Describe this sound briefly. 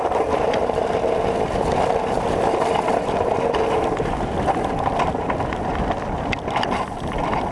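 A vehicle engine running steadily, holding a constant pitch, over wind noise on the microphone.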